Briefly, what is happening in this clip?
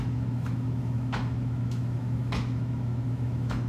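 A steady low hum.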